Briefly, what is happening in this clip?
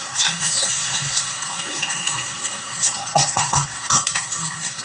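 Onions and chicken pieces sizzling in a wok as a spatula stirs them, with the spatula scraping and clicking against the pan.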